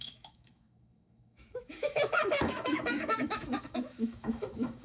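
A girl laughing hard from about two seconds in, after a few faint clicks, with a single knock partway through the laughter.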